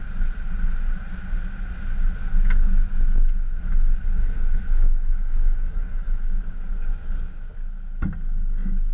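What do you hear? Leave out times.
Pickup truck driving on a gravel road towing an off-road camper trailer.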